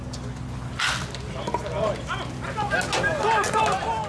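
A wooden baseball bat striking a pitched ball with a single sharp crack about a second in, the ball put in play, followed by players' voices calling out.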